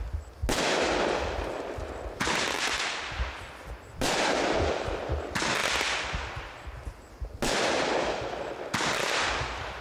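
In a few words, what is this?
fireworks cake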